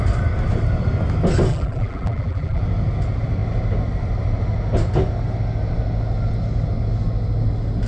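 Onboard running noise of a Bombardier Flexity 2 tram: a steady low rumble, with a couple of short knocks about one and a half seconds in and again about five seconds in.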